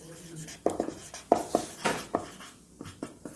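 Marker pen writing on a whiteboard: a run of short, separate strokes, a few a second, starting about half a second in.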